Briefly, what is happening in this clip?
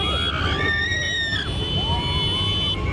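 A procession of many motorcycles rides past with engines running. Long, high, steady blasts of horns or whistles sound on and off over the engine rumble, with voices shouting and rising and falling.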